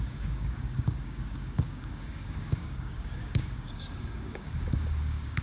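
A leather football being kicked and juggled: several short, sharp thuds of foot on ball a second or so apart, the loudest about three and a half seconds in.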